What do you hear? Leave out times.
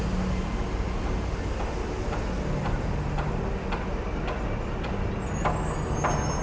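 Manhattan street traffic: the steady low rumble of buses, trucks and cars running past.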